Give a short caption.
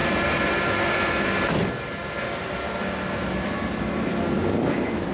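Steady mechanical hum of running machinery.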